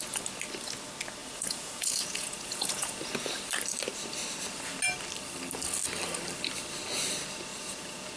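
Bacon being bitten and chewed close to the microphone: irregular wet crackles and mouth clicks, bunched from about one and a half to five and a half seconds in, with one sharp click about four and a half seconds in.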